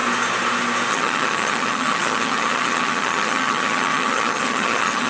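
Small belt-driven lathe running steadily, spinning a 3D-printed ear cap on a sanding arbor while a cloth is held against it to buff it. A steady whirring hum with a faint regular pulse.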